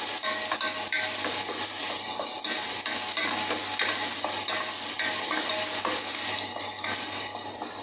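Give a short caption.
Chopped onion sizzling as it sautés in oil in an aluminium pot, with a wooden spoon stirring and scraping against the pot in many small clicks.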